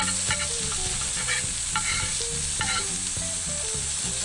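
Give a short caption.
Steaks searing with a steady sizzle on a thick 6 mm uncoated iron griddle plate.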